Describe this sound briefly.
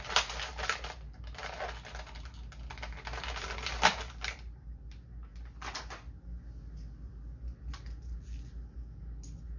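Plastic action-figure packaging crackling and crinkling as the figure is worked out of its tray.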